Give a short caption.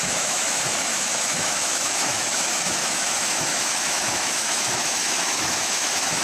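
White water churning out of the outlet of an Archimedean screw hydro turbine and over the river weir beside it.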